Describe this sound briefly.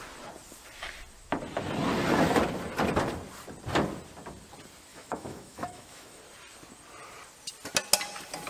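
A Ford 4R70W automatic transmission dragged across a plastic pickup bed liner toward the tailgate and onto a wooden platform, in three long scraping pushes with knocks and clunks between them.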